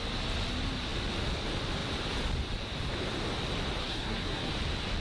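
Steady rush of wind and road noise over the microphone of a motorcycle at about 100 km/h. The Honda CBR600F's inline-four engine is faintly heard rising in pitch at the very start.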